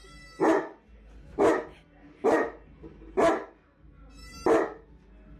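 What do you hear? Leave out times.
Saint Bernard barking.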